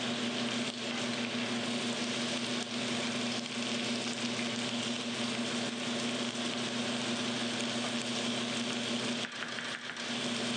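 Chicken stock with chicken thighs and vegetables bubbling and sizzling in a skillet as it comes up to a boil, over a steady low hum.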